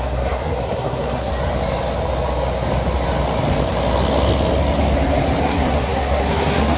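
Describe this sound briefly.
Diesel engine of a steel sand barge running steadily as the barge pushes through a sluice gate, getting gradually louder as it comes close, over the rushing churn of water along the hull.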